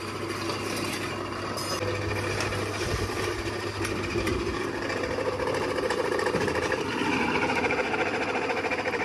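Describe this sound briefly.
A machine running with a fast, even clatter.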